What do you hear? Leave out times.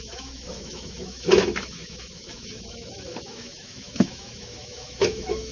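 Sharp clicks and knocks from a dump truck door's hinges and lock mechanism being worked, five in all.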